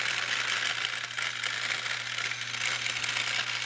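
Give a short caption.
Battery-powered Thomas the Tank Engine toy train running steadily, a small electric motor whirring while plastic gears and wheels rattle on the plastic track.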